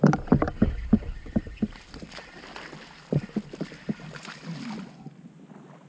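A quick run of sharp knocks and thumps on the kayak in the first two seconds as the angler fights a fish, a couple more a little later, then a hooked smallmouth bass splashing at the surface.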